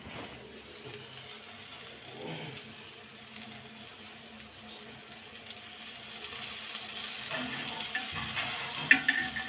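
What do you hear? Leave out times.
Spice-coated eggplant slices shallow-frying in oil, sizzling steadily.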